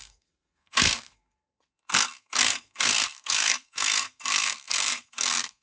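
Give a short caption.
Cordless impact wrench hammering in short trigger bursts, a dozen or more, as it turns a blind bearing puller to draw a rear needle bearing out of an Eaton supercharger housing.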